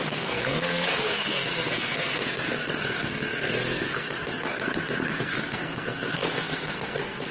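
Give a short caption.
Trials motorcycle engine revved hard as the bike climbs a rocky step.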